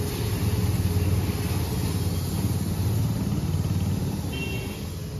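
A steady low machine drone with a fast pulse in it, from the car wash's pressure washer motor and pump running while it sprays.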